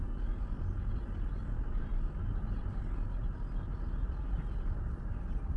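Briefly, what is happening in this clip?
Steady road and engine noise of a car cruising at highway speed, heard from inside the cabin.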